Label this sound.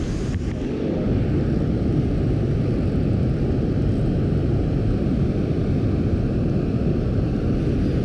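spillway water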